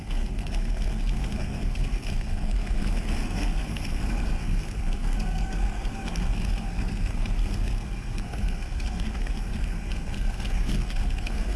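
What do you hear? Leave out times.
Dirt-track race car engine running at racing speed, heard from an on-board camera as a steady low rumble.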